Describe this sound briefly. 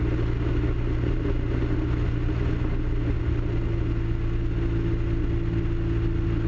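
Ultralight aircraft's engine and propeller running steadily in flight, heard over wind noise.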